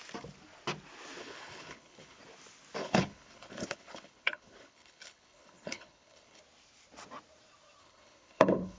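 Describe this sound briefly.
Footsteps in dry leaves and on wooden plank boards, with a series of sharp wooden knocks and thuds.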